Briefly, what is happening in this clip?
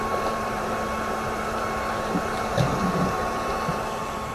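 A steady hum with a faint, constant higher whine. There are a few soft knocks and water sounds.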